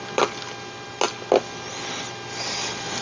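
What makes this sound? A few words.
small parts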